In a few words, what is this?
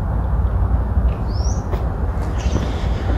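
bird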